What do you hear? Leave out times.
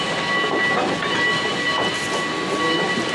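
Railroad cars led by a caboose rolling slowly over jointed track.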